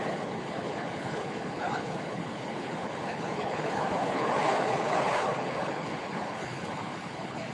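Running noise of a 521 series electric multiple unit heard from inside the passenger car: a steady rumble of wheels on the rails, swelling louder about halfway through.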